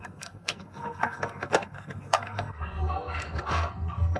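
Hand screwdriver driving a small screw through a corner of a small cooling fan into the case panel: sharp clicks and scraping as the tip turns in the screw head, growing into a denser grinding from about three seconds in.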